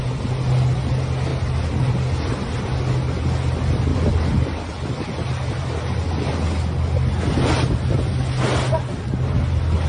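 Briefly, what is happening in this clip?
A small passenger boat's engine running with a steady low hum, with water rushing along the hull and wind buffeting the microphone.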